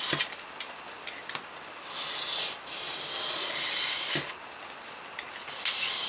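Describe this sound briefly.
A blade cutting through polystyrene foam sheet along a steel ruler.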